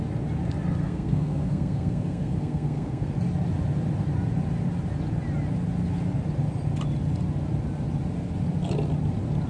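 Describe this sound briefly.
Steady low mechanical rumble with a faint hum in it, unbroken throughout.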